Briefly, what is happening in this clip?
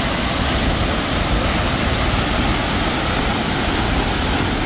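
Wachirathan Waterfall's heavy plunge onto rocks and into its pool, heard close: a loud, steady rush of falling water.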